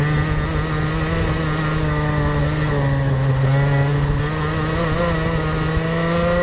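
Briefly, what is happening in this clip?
Rotax Max Junior 125cc two-stroke kart engine heard onboard the kart at speed. Its pitch climbs on the straights and drops several times as the driver lifts off for corners.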